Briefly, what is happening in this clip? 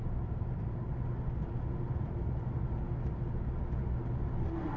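Steady engine drone and road noise of a heavy truck at cruising speed, heard from inside its cab.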